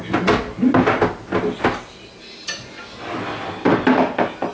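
Plastic and metal parts of a Cooldraft misting fan being handled and fitted together: a string of sharp knocks and clatters, with a scraping rub about three seconds in.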